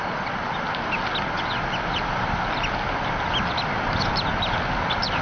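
Newly hatched bald eagle chick peeping: a run of short, thin, high chirps that come more often in the second half, over a steady background hiss.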